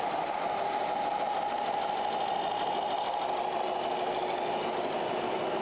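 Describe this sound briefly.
A 1/14-scale RC heavy-haul truck's engine-sound module playing a diesel engine running at a steady pitch over the model's drive noise.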